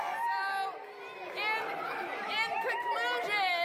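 Several voices chattering at once, talking over each other.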